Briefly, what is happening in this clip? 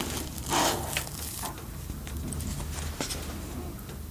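Close-miked eating sounds of soft cream cupcakes.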